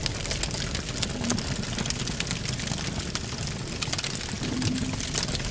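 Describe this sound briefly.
Campfire crackling: frequent small sharp snaps and pops over a steady hiss and low rumble.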